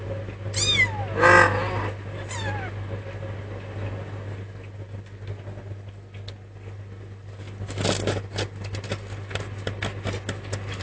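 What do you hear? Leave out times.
Cats mewing in the nursing box.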